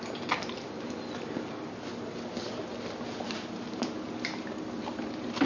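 Dog licking peanut butter off its nose: a few scattered wet smacks and clicks, the sharpest about five seconds in, over a faint steady hum.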